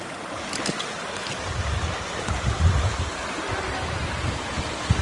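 Outdoor wind buffeting the microphone in uneven low gusts, swelling in the middle and easing again, over a steady faint hiss.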